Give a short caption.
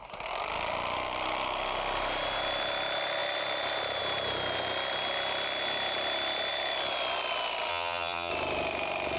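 Corded reciprocating saw cutting a round hole through an asphalt-shingled roof.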